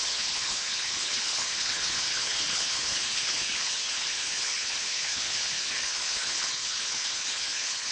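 Floured beef sirloin fillets frying in hot olive oil with softened onion in a pan: a steady, loud sizzle.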